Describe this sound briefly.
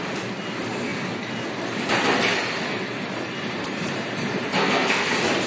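EKO full-electric CNC servo press brake bending thin sheet metal amid steady machine noise.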